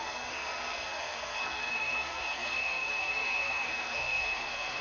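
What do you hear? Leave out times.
Small travel hair dryer running steadily, a rush of air with a steady high whine, used to blow thin acrylic paint across a canvas.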